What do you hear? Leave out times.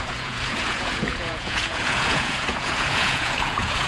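Water rushing and splashing along the wooden hull of a sailing boat under way, with wind buffeting the microphone.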